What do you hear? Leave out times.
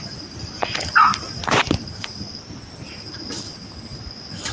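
Wooden spatula stirring thin, watery lobia (black-eyed pea) dal in a metal pot: soft liquid sloshing with scattered sharp knocks.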